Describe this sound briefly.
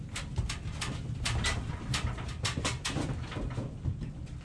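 Cattle hooves knocking on a stock trailer's floor as calves walk out, with the trailer's metal panels and gate clanking: a long run of sharp, irregular knocks and clanks.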